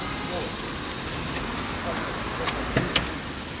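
Low steady rumble of an idling car and street traffic, with a sharp click about three seconds in as the car door is opened.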